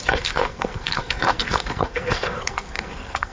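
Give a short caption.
Close-miked eating of spicy chicken feet.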